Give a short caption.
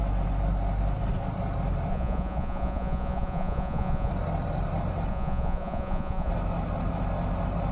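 Volvo B9TL double-decker bus's straight-six diesel engine and drivetrain running with a steady low drone, heard from the upper deck.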